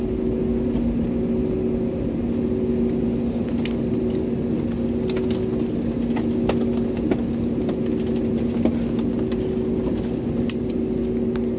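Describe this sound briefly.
Airbus A320-family airliner rolling on the ground after landing, heard from inside the cabin.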